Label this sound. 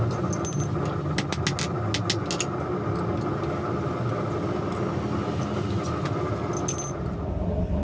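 hammer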